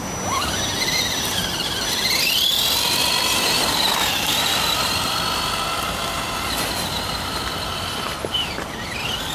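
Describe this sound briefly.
Axial 4x4 RC jeep's electric motor and gears whining as it drives.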